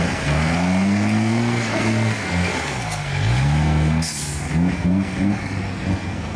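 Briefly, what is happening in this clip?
Off-road jeep engine revving hard and dropping back, over and over, as it climbs a dirt track.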